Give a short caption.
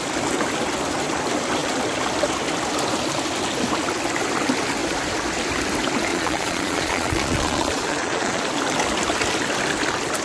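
Mountain river flowing: a steady rushing noise of running water.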